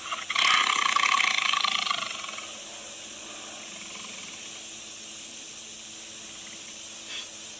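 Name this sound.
tiger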